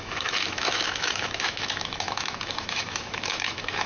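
Thin clear plastic bag crinkling and crackling as it is pulled open by hand to free a small part, a rapid, irregular run of crackles throughout.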